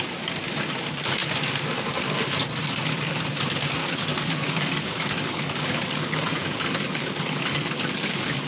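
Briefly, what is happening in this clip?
OO gauge model freight trains running on the layout's track: a steady low hum with a continuous rattle of wagon wheels, and scattered sharp clicks from the wheels on the rails.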